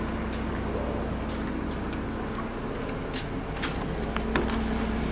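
Footsteps on a concrete porch and a few sharp clicks, with a doorknob being handled about three and a half seconds in, over a steady low hum.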